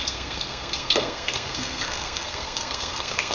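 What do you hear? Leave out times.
Thin raw potato slices sizzling in hot oil in a wide aluminium pan as handfuls are dropped in. A steady hiss runs throughout, with scattered sharp crackles and pops.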